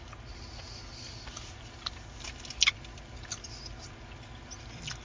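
Chewing a soft gummy candy close to the microphone, with small wet clicks and one sharper click a little under three seconds in, over a steady low hum.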